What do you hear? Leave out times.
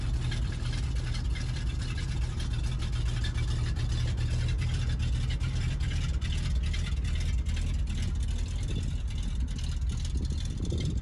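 The truck's 366 gas V8 engine running steadily.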